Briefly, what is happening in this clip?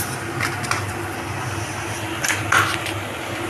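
Knocks and clatter from making roti on a wooden board: the dough being handled and rolled out.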